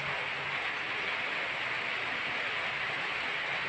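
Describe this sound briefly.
Steady rain falling on the banana leaves and plants, an even hiss that does not let up.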